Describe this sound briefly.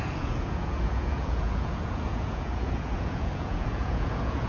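Busy city-road traffic, with buses and cars going by in a steady rumble.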